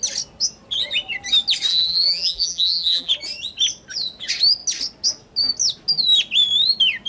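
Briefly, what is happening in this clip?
Oriental magpie-robin singing: a fast, varied stream of high whistled phrases mixed with harsh scratchy notes.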